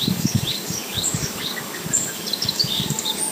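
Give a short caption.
Small birds chirping in the background, many short high calls scattered throughout, faint.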